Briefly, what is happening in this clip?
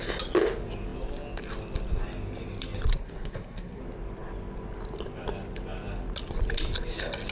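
Close-miked eating sounds.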